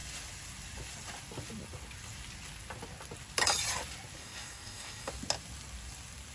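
Fried rice being stir-fried in a metal pan: a large metal spoon scrapes and turns the rice over a steady sizzle, with a few short sharp scrapes and one louder scrape just past halfway.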